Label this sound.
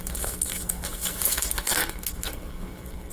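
card pack wrapper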